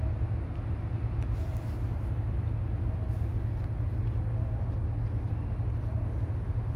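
Steady low rumbling drone of the background noise under an elevated overpass, with a faint short higher tone recurring about every second and a half.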